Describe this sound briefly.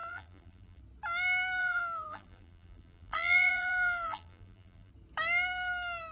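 A cat meowing repeatedly.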